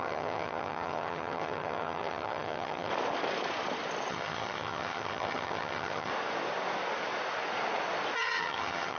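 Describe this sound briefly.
Road traffic heard from a moving kick scooter: a steady rush of wind and road noise.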